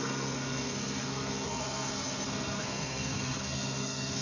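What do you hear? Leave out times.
UH-60 Black Hawk's twin turboshaft engines and rotors running on the ground before takeoff: a loud, steady rotor drone with a steady high turbine whine over it.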